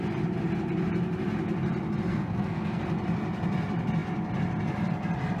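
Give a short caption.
A 32 by 24 inch hammer mill running steadily, a continuous machine drone with a dense noisy rattle over it.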